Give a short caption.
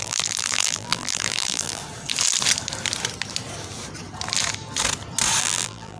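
A tyre rolling over and pressing down on two coins on a stone floor, making a string of crunching, scraping and clicking noises.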